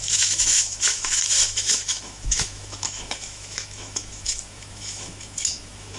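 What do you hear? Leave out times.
Packaging being handled, crinkling and tearing in irregular crackles.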